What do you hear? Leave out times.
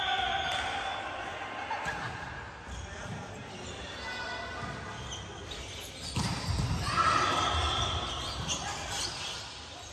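Volleyball play in a large gym hall: the ball is struck and bounces on the wooden floor again and again. Players' raised voices and calls come in several bursts, ringing in the hall.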